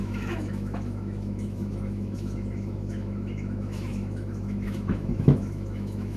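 A poodle and a cat playing on a laminate floor: faint rustling and light knocks over a low steady hum, with a few sharper knocks about four and a half seconds in, the loudest just after.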